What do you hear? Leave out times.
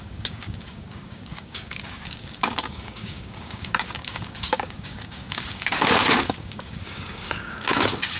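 Paper wrapping crinkling and rustling as a block of cheese is untied and unwrapped by hand. Before it come a few scattered small clicks and taps.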